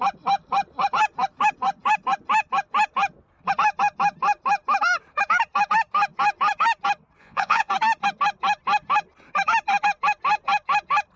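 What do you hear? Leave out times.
Snow goose calling.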